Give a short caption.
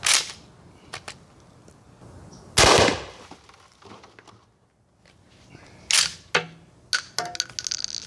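A 12-gauge Mossberg shotgun fires a subsonic slug with a reduced 10-grain powder load.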